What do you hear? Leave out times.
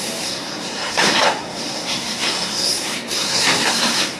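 Small humanoid wrestling robots with metal frames getting up from the mat and grappling: their servo motors whine while their limbs clatter and knock against the floor and each other.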